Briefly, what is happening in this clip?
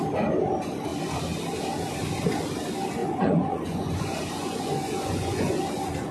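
Automatic band saw cutting machine for jumbo tissue and bobbin paper rolls running.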